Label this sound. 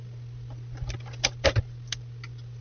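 marker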